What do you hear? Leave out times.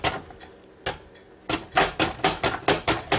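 Zucchini being pushed up and down a KitchenAid mandoline, each pass across the blade a sharp click.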